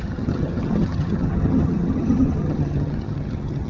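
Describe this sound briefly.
Wind buffeting the microphone of a camera riding on a moving mountain bike, over the rumble of the tyres rolling along the track and path.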